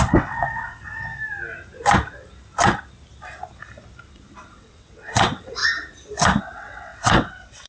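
Crinkle-cut knife chopping beetroot on a round wooden chopping board: six sharp knocks at uneven intervals.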